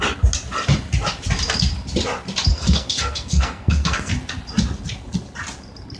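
A German Shepherd and a ginger kitten moving about on a fabric sofa: irregular rustling, light clicks and soft thumps that fade out near the end.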